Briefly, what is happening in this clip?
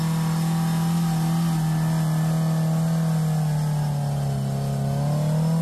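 Car engine running at steady, fairly high revs.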